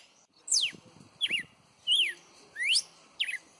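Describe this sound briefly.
Red-cowled cardinal singing.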